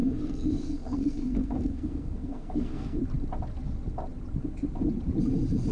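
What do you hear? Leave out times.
Wind buffeting the camera microphone on an open fishing boat: a loud, steady, fluttering rumble, with water noise around the boat.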